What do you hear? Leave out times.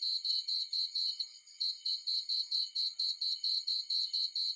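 Crickets chirping loudly in a fast, even pulsing trill.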